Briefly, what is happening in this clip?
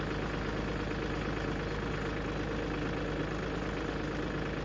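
New Holland compact tractor's diesel engine running steadily as it drives slowly on a sprayer test pass.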